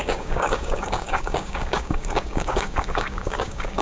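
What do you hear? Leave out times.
Close-miked chewing and mouth sounds of someone eating rice with kimchi stew, a steady run of short clicks.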